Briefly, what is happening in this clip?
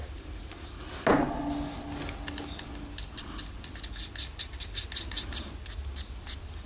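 Small jar of hand-mixed modelling paint being handled: a few soft scrapes as it is stirred.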